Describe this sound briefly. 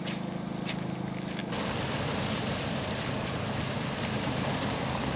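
A steady engine hum, which fits the generator powering the tree's lights.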